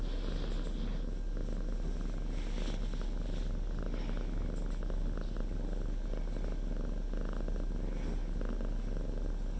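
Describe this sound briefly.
Domestic cat purring steadily, very close to the microphone.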